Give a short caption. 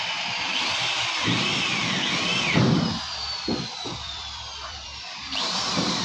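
Corded electric hand drill boring rivet holes through an HPL laminate sheet into a stainless steel gate frame, with a high whine that keeps sliding down in pitch.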